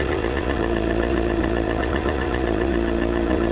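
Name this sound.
car engine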